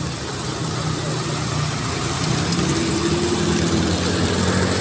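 Small motorcycle's engine running steadily while riding, under a steady rushing of wind and road noise, growing a little louder toward the end.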